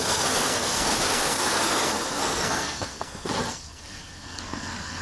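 Rushing hiss of gliding over packed snow, with wind on the microphone. A few short scrapes come about three seconds in, then the rush drops away to a much quieter hiss.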